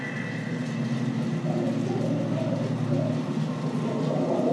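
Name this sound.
installation soundtrack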